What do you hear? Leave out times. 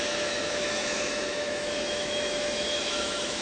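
Steady machine whir with a constant mid-pitched tone running under it.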